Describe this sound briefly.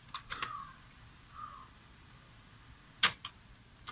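Mechanical piano-key transport buttons of a Technics RS-D200 cassette deck being pressed and released.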